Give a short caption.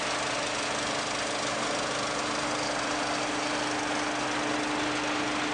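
Sawdust pellet production line running: electric-motor-driven hammer mill and vertical ring-die pellet mill, giving a loud, steady machine noise with a hum.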